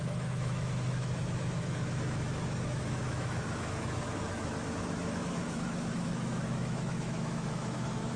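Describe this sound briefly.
Diesel-electric freight locomotive hauling empty hopper wagons up the grade.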